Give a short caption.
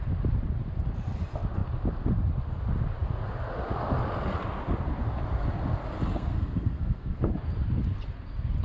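Wind buffeting the microphone of a camera riding on a moving mountain bike.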